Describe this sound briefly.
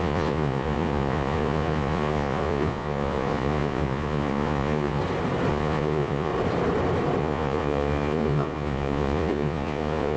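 Chichibu Railway 7500 series electric train running at speed, heard from inside the car at the cab: a steady rumble of wheels on rail with occasional clickety-clack over rail joints.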